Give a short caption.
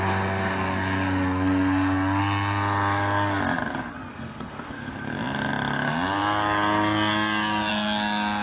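Single-cylinder two-stroke petrol engine (DLE 55cc) of a 2.2 m Sbach 342 radio-controlled aerobatic plane in flight, its pitch rising and falling with throttle and passes.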